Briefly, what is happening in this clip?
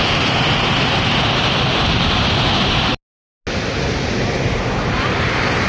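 Steady rushing of Jog Falls across the gorge, mixed with wind on the microphone.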